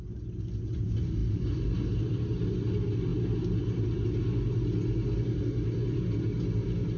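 Gas burners of a Crown hot-water boiler firing, a steady low rumble. A sharp click sounds near the end.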